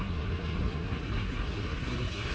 Mexico - Elephant seals ...
San Benitos Oeste Island ... Isla San Benito ... elephant seals mothers and pups loafing on a rocky outcrop ... breaks and handling noises ... Telinga ProDAT 5 to Sony Minidisk ... sunny warm clear morning ... peregrine calls at end ...